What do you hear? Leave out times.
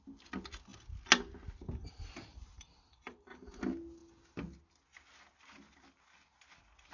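Steel seat rails and bracket of an LS tractor's seat mount being handled and set in place by hand: scattered metal knocks, clanks and scraping.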